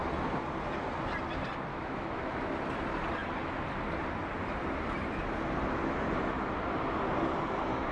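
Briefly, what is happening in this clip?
The four Rolls-Royce Trent 970 turbofans of an Airbus A380-841 running at taxi power.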